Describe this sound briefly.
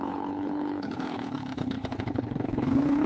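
1986 Honda TRX200SX ATV's single-cylinder four-stroke engine, mounted in a converted golf cart, running under way.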